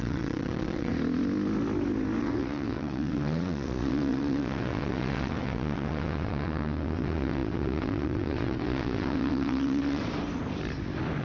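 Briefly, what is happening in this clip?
Motocross bike engine heard from on the bike, revving hard under racing load, its pitch climbing and dropping back several times as the rider accelerates, shifts and brakes for corners.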